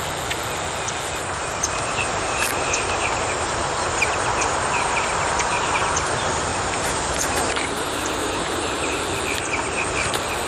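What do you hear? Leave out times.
Outdoor ambience: faint, repeated high chirping of insects over a steady low background noise, with a few light clicks.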